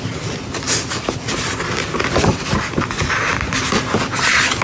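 Paper rustling and crinkling as a large picture-book page is turned by hand, with one sharp click about four seconds in, the loudest moment.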